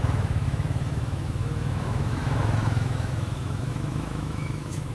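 Low rumble of a motor vehicle engine, swelling about halfway through and easing off again.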